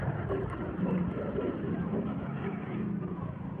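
Steady rumble of motor traffic running along the street.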